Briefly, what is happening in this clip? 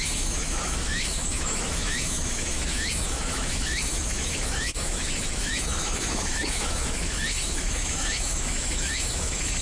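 Insects calling.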